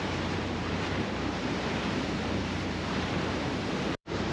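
Steady rush of a fast boat's wake spray with wind buffeting the microphone, over a low, steady hum from the boat's engine. The sound cuts out for a moment about four seconds in.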